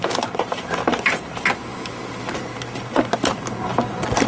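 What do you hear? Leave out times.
Computer keyboard keys clicking irregularly as a cat presses them with its nose and paws.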